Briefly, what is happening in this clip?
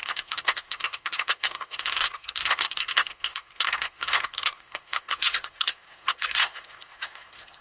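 Gloved hands fitting a brake master cylinder and its hardware loosely onto the brake booster: a dense run of small metallic clicks and rattles.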